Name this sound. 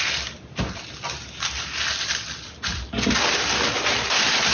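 paper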